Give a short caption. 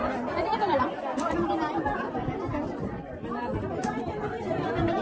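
Many people talking at once, a steady babble of overlapping voices with no one voice standing out.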